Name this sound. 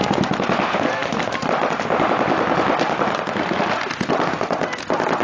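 paintball marker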